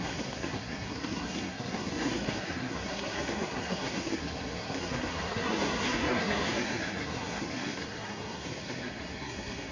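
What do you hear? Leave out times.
Freight cars of a manifest train (tank cars, covered hoppers, flatcars and boxcars) rolling past: a steady rumble of steel wheels on rail with clickety-clack as the wheels cross rail joints.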